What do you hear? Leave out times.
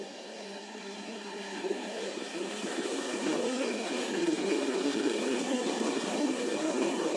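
ÖBB S-Bahn electric multiple unit (class 4020) moving along a platform with its traction motors whining over the rumble of the wheels.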